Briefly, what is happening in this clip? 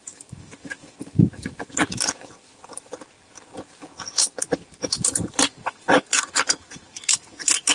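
Steel bars, bolts and nuts clinking and knocking as they are handled and fitted together on a tabletop, in irregular clicks with short pauses between.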